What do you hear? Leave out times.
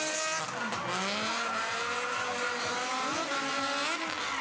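Cars doing donuts and drifts, engines revving up and down over and over while the tires squeal and skid.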